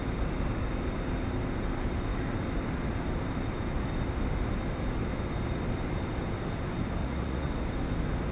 Taipei Main Station - the platform
On the platform waiting for the train, Station broadcast messages, Train Arrival and Departure, Sony PCM D50 + Soundman OKM II